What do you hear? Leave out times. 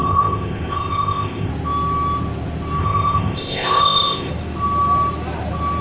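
JCB skid steer loader reversing.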